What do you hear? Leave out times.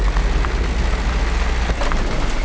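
Mitsubishi Colt Diesel truck's diesel engine running steadily with a deep rumble, mixed with intermittent knocks and rattles.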